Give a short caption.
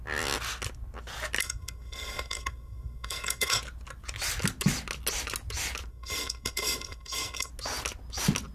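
Plastic trigger spray bottle squeezed over and over, each pull giving a short hiss of water mist. The sprays come at irregular intervals.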